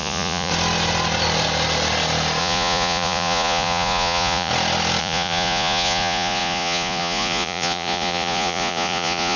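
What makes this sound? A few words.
go-kart engine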